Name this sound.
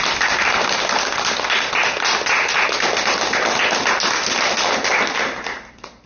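applause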